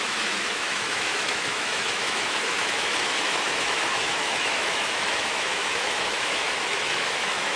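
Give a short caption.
OO gauge model trains running on the layout track: a steady rushing of metal wheels on rails with motor hum, including the Hornby Class 43 HST power car with its five-pole can motor.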